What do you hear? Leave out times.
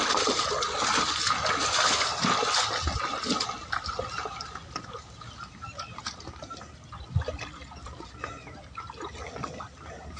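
Water buffaloes wading through a shallow muddy pond.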